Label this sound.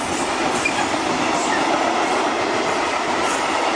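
freight train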